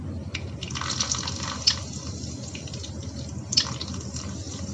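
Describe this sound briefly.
Sprite poured from a can onto raw chicken pieces in a glass bowl, the liquid splashing and the soda fizzing, with a few sharper splashes along the way.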